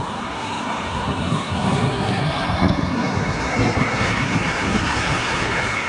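EKG-4.6B electric rope shovel at work: a steady machine whine from its electric drives, with a low, uneven rumble as black soil drops from the dipper into a KAMAZ-6520 dump truck's body.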